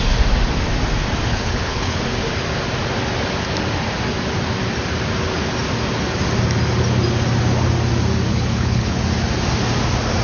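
Motor-vehicle noise: a steady wash of passing-traffic sound, with a low engine drone growing stronger about six and a half seconds in.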